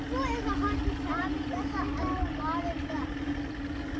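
Motorboat engine running at a steady pitch, with a low rumble underneath and faint voices in the background.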